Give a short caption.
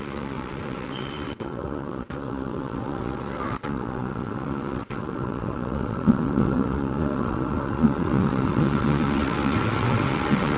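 CPTM 8500-series electric commuter train running into the platform.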